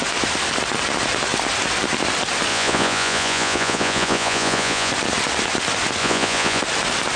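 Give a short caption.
Steady rain falling on forest trees, with many separate drop hits on the leaves.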